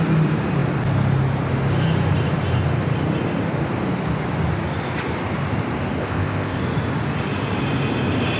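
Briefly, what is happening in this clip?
Busy city street traffic: a steady din of engines from jeepneys, buses, cars, tricycles and motorcycles running and passing close by.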